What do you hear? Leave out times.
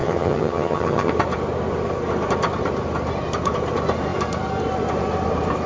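Miniature ride-on train running along its track: a steady rumble of wheels and running gear with a constant whine, and now and then a sharp click from the rails.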